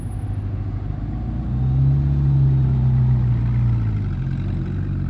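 Supercar engine running at low speed, with a louder, steady engine note from about one and a half seconds in that lasts some two and a half seconds before settling back.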